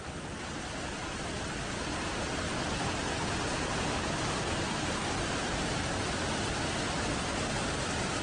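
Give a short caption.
Rushing water of a mountain waterfall and its rocky stream.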